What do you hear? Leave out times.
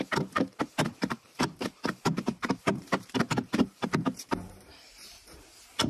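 Axe blows hewing a felled tree trunk: a series of heavy, evenly spaced wooden chops.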